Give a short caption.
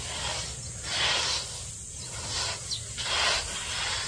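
Harvested unhusked rice being swept and spread by hand on the ground for sun-drying.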